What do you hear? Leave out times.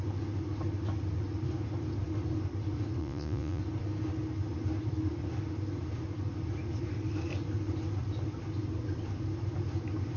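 Pot of fish-head soup at a rolling boil on a gas stove burner: a steady low rumble with a few small pops.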